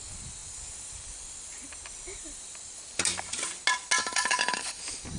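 Handling noise: a quick run of sharp knocks and clinks, some ringing briefly, about three seconds in, as gear is handled beside the air cannon and a plastic bucket. Before it, only a faint steady hiss.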